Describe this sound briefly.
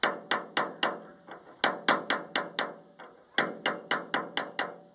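Metal hand tool worked on the steel hub nut of a tractor trolley wheel: a short ringing clink.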